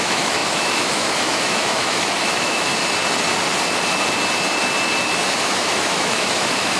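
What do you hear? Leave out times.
Steady, even rushing noise of poultry-processing line machinery and running water, with a faint steady high-pitched whine on top.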